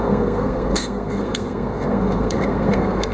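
Small handling sounds of a brass pump fitting being disconnected from a suspension fork's air valve: a few light clicks and one short hissy burst about a second in, over a steady low room hum.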